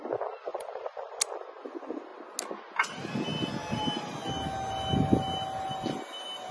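Rustling and a few sharp clicks of rope and buckle being handled. About two and a half seconds in, lifting machinery starts with a sharp click: a steady motor hum with a slowly falling whine and a high warning beep that sounds on and off, as it hoists a motorcycle by a chain.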